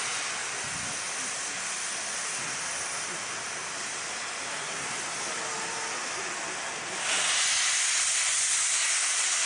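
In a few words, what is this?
steam locomotive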